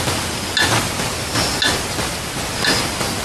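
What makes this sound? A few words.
dividers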